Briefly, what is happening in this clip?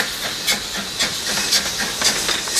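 Henschel steam tank locomotive working past with a passenger coach: a steady rhythm of exhaust chuffs that grows louder as it approaches.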